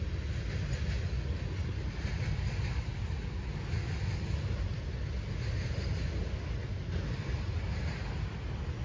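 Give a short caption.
Norfolk Southern freight train cars rolling past.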